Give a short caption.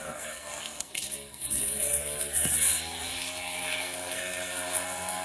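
A small engine running, its pitch drifting slowly up and down.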